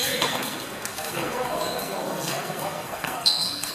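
Several sharp clacks of floorball sticks striking hollow plastic balls and balls hitting the goalie and floor, echoing in a sports hall. The loudest comes about three and a half seconds in, with a short high ring after it.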